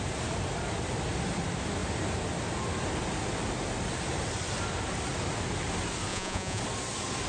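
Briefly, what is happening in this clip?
Class 444 Desiro electric multiple unit standing at the platform, its ventilation and auxiliary equipment running as a steady, loud rushing hiss with a low hum underneath.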